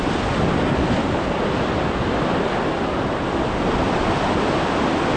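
Whitewater river rushing steadily through rapids, with wind rumbling on the microphone.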